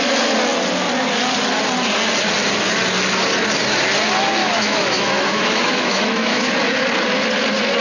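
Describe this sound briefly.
A pack of midget race cars racing on a dirt oval, several engines running at once and rising and falling in pitch as they go through the corners.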